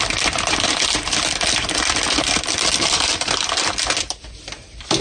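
Small clear plastic packets crinkling and crackling as they are handled, a dense run of quick clicks for about four seconds, then quieter with one short crackle near the end.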